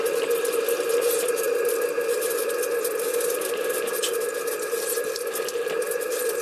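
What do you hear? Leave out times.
Live-steam model boiler and engine under low steam pressure: a steady hiss of steam with thin, wavering whistle tones held underneath, as the steam whistle tries to sound but doesn't fully blow, needing freeing up. A few light clicks come through.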